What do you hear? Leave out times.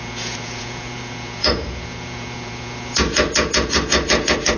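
Hammer tapping a steel pin punch to drive the ejector's retaining drift pin into a Uintah Precision UPR rifle bolt, metal striking metal.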